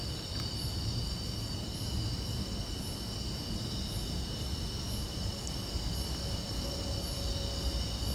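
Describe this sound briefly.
Steady chorus of night insects chirping, a layered high trill with an evenly pulsing top note.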